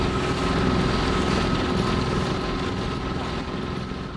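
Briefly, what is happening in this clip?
A small sailboat's auxiliary engine running steadily while motoring along, with some wind on the microphone.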